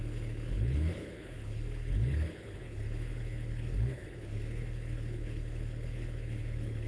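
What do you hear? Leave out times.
BMW 325tds's 2.5-litre straight-six turbodiesel idling through a newly fitted rear silencer, heard from right beside the tailpipe.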